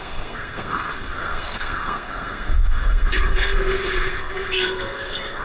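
Metal utensil stirring and clinking in a cooking pan, with a steady sizzle of frying in hot oil underneath.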